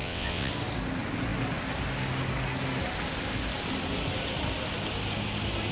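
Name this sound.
vehicle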